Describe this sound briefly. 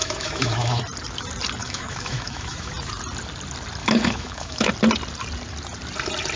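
Water pouring and trickling, broken by a few sharp knocks or splashes.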